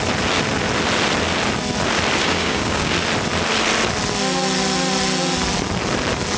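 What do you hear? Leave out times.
DJI Phantom 2 quadcopter's motors and propellers buzzing under heavy wind noise on the onboard microphone.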